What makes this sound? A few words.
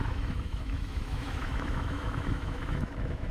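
wind noise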